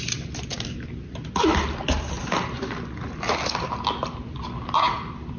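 A person chewing fast food close to the microphone, with scattered short mouth sounds. There are louder ones about one and a half seconds in and near the end.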